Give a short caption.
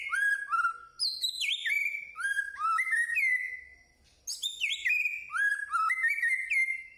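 White-rumped shama (murai batu) singing loudly.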